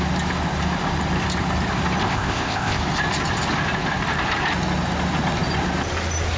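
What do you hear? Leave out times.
Komatsu bulldozer's heavy diesel engine running steadily while working.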